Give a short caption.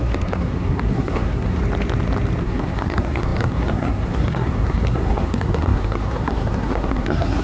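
Rain pattering in dense, irregular drops close to the microphone, over a low steady rumble.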